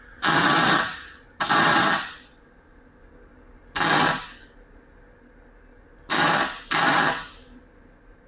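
MIG welder tack-welding a steel exhaust pipe in place: five short bursts, each under a second, the last two close together.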